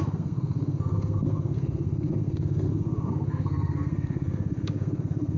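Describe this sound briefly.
Small boat engine running steadily with a fast, even putt-putt beat, with faint chirping over it.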